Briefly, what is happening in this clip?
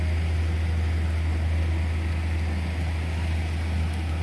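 Vehicle engines running with a steady, deep low drone as motorcycles and cars pass.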